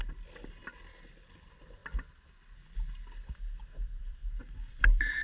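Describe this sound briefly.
Underwater sounds of cave-diving gear: scattered clicks and small knocks.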